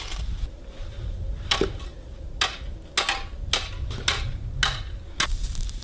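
Snow shovels scraping and chopping into packed snow: a run of about nine short, sharp scrapes and strikes in irregular rhythm, over a steady low rumble.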